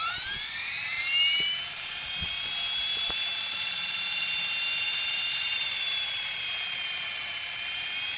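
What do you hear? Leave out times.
Radio-controlled model helicopter spooling up.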